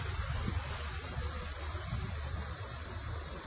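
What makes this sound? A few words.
cicada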